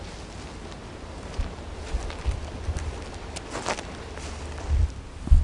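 Footsteps and rustling of brush as people walk a grassy scrub trail, with scattered crackles around three and a half seconds in and a few low thumps near the end.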